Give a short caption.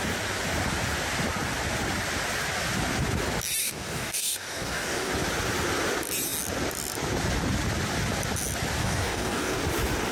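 Small creek's water rushing steadily over shallow riffles.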